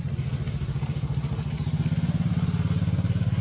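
A small engine running steadily with a fast low pulsing, growing louder about halfway through, as from a motorbike close by.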